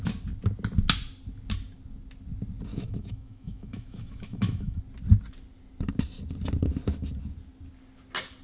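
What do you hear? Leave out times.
Camera handling noise as the camera is carried in closer: scattered clicks, scrapes and low bumps over a steady low hum.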